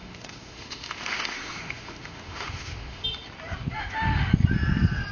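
A rooster crowing once, a pitched call starting about three seconds in and lasting around two seconds, ending on a held high note. A loud low rumble runs under the middle of the crow.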